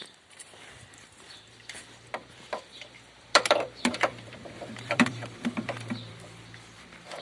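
Handling noises from a portable car jump starter being carried and set down in an engine bay: a scatter of sharp plastic and metal clicks and knocks, loudest in a cluster about three to four and a half seconds in, over a faint low hum.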